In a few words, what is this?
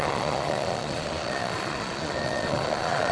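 airship engine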